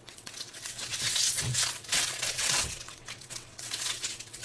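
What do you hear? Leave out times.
A foil-wrapped jumbo pack of baseball cards being torn open.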